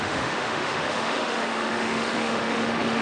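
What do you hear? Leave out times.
Caterpillar 374F L excavator's C15 ACERT diesel engine running under load while its hydraulics lift and lower the boom and bucket.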